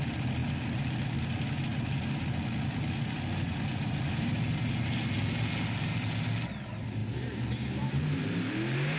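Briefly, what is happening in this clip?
Multi-engine super modified pulling tractor at full throttle under load down the track.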